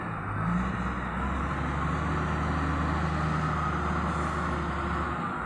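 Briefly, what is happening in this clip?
Heavy diesel engine of a wheel loader running steadily under load, its low drone shifting a little in pitch and level as the machine works.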